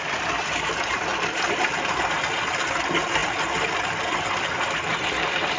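Filter backwash water gushing steadily out of a large pipe outlet into a basin: the filter is being backwashed.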